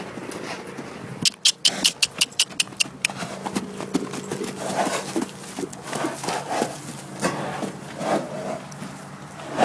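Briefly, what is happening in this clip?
Horses galloping loose on a dirt arena: a scatter of hoofbeats.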